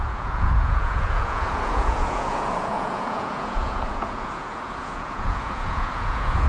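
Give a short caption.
Road traffic passing on the adjacent road.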